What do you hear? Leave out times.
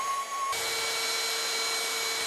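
Handheld electric paddle mixer stirring skim-coat filler and water in a plastic bucket.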